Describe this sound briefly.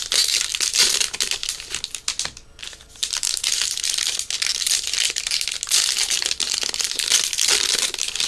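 Cellophane wrappers of baseball-card value packs crinkling and tearing as they are ripped open, in several bouts of crackle with short pauses between.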